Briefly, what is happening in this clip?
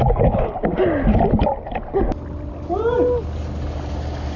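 Swimming-pool sounds heard underwater.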